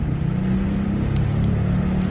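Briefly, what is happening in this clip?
Steady low mechanical hum, with a few faint clicks from a torque wrench tightening camshaft bearing-cap bolts.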